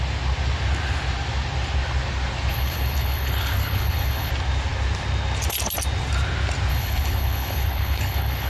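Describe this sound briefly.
Steady low rumble of wind on the microphone, with a few sharp clicks from a manual caulking gun's trigger and plunger as sealant is squeezed along an RV window seam.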